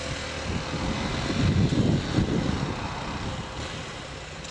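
Motorcycle riding in traffic: engine running under heavy wind rush on the helmet camera's microphone. A louder low rumble swells for about a second near the middle.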